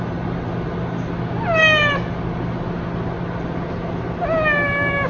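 Savannah kitten meowing twice, begging for chicken: a short meow about two seconds in, then a longer one near the end, each dropping in pitch as it ends.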